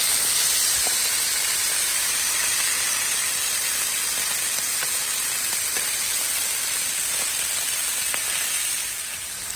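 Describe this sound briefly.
Slices of beef sizzling on a hot grill pan, with a few light clicks of metal tongs turning the pieces.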